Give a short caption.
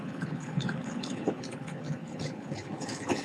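HO-scale model train running: the locomotives' motors whirring and the wheels clicking over the rail joints as the train pulls forward.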